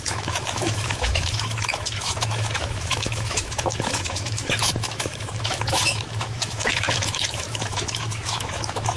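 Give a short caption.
Close-miked wet chewing and lip-smacking of a person eating curry and rice by hand, a dense run of irregular moist mouth clicks, over a steady low hum.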